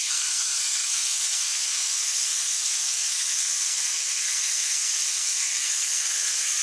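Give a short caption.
Barbecue-marinated pork fillet steaks frying in hot oil in a non-stick frying pan: a steady sizzle.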